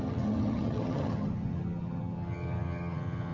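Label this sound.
ship horn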